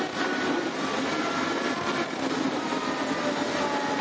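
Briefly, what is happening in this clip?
Liebherr L566 wheel loader's diesel engine running under load, heard from inside the cab, as it pushes snow with a plow blade.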